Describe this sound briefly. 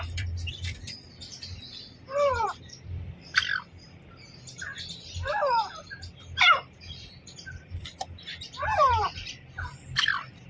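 Grey francolin calling: a run of short falling notes, often two or three in quick succession, at irregular intervals, broken by a few sharp, loud single notes.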